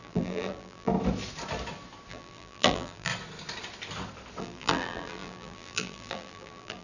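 A plastic-cased 12-volt sealed lead-acid battery being pushed and wedged into a sheet-metal battery compartment among its wires: a handful of knocks, clunks and scrapes, the loudest about two and a half seconds in.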